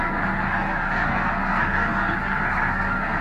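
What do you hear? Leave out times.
A huge flock of snow geese honking all at once: a dense, steady chorus of overlapping calls with no single bird standing out.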